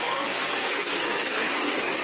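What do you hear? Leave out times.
Steady hissing background noise with a few faint ticks and brief high chirps.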